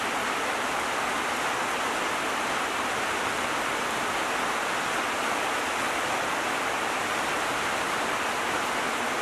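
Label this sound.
rain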